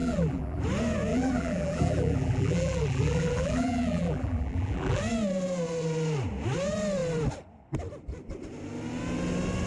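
Brushless motors of a 5-inch FPV quadcopter (DYS Samguk Shu 2306 2500KV with HQProp tri-blade props) revving up and down rapidly in pitch as the throttle is worked through freestyle moves. About three-quarters through the throttle drops off and there are a few brief knocks. The motors then settle into a steady, even hum.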